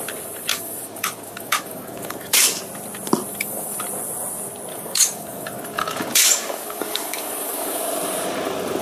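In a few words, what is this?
pistol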